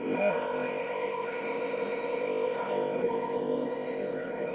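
Petrol lawnmower engine running steadily. Its pitch dips sharply and climbs back within the first half second.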